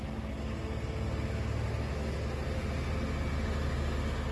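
Peterbilt dump truck's diesel engine running with a steady low rumble as the truck rolls slowly closer, growing a little louder.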